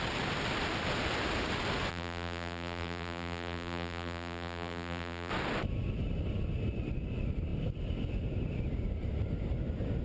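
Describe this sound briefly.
Wind rushing over the microphone of a camera on a hang glider in flight, a steady loud rush.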